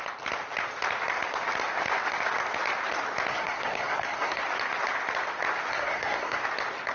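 Audience and panelists applauding a speaker: steady applause of many hands, beginning abruptly the moment the speech ends.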